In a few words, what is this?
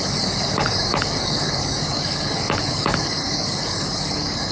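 computer mouse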